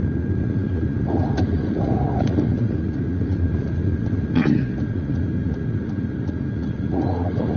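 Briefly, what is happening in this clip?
Steady in-cabin road and engine noise of a Mercedes-Benz W202 driving slowly on a rain-wet road, a low rumble throughout.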